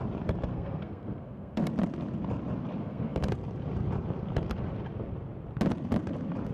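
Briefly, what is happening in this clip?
Aerial fireworks display: many sharp bangs of bursting shells at irregular intervals, sometimes several in quick succession, over a steady low rumble.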